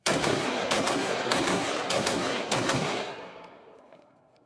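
Rapid semi-automatic fire from an unsuppressed Midwest Industries ultra-lightweight AR-15 with a 12-inch Criterion barrel: a fast string of about ten shots over roughly three seconds, with the echo fading away afterwards.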